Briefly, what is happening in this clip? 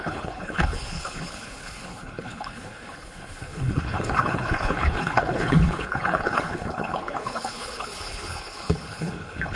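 Scuba diver breathing through a regulator underwater: a hissing inhale.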